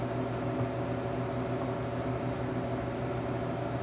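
Steady mechanical hum of room equipment: a constant low drone with a few steady higher tones over a faint hiss, unchanging throughout.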